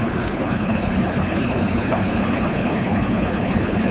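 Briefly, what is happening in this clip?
Steady background rumble and hiss with a faint low hum, unchanging and without distinct events.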